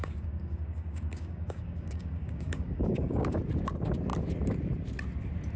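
Wind buffeting the microphone, with the sharp, irregular pops of pickleball paddle hits and ball bounces on the court. A stronger gust comes about two and a half seconds in.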